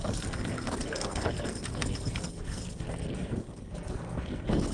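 Steady low rumble aboard a small fishing boat at sea.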